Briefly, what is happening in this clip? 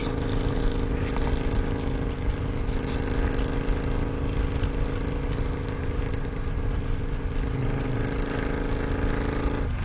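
Twin-cylinder cruiser motorcycle engine heard from the rider's seat.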